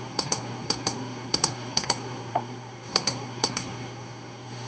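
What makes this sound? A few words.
computer mouse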